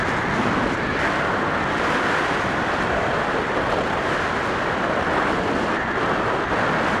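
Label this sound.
wind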